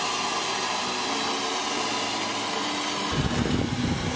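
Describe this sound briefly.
Steady hiss of steam venting from an overheating bus engine, starting abruptly.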